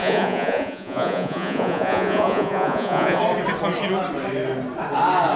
Contades, Strasbourg, France - LaTaverneFrançaise
dans le bar LaTaverne à Strasbourg le 18 Mars 2014 au soir
18 March 2014